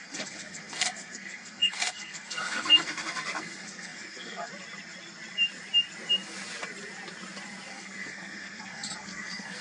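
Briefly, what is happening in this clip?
Birds calling in the open.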